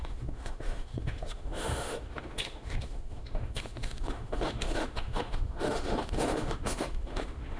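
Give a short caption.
A person eating close to the microphone: crunchy bites and wet chewing clicks, one after another, as she chews braised chicken, potato and green chili peppers.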